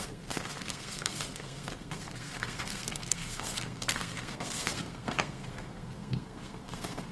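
Paper envelopes being flipped through by hand, a run of irregular papery rustles and crinkles.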